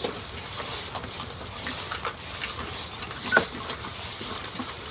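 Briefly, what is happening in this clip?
A litter of mastiff puppies chewing and gnawing at a ham together: irregular wet smacks and small clicks.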